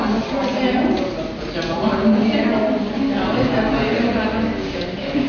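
People talking in a room: continuous conversational speech, not picked up as words.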